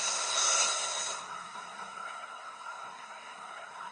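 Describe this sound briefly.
Scuba diver breathing through a regulator underwater.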